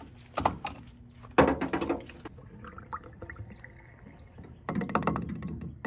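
Clicks and a clatter as the pickup's fuel door and filler are opened, then a can of Seafoam fuel treatment being poured into the gas tank's filler neck from about four and a half seconds in.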